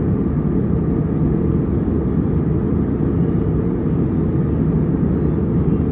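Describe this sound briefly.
Airliner cabin noise in flight: a steady, even low rush of engines and airflow that holds unchanged.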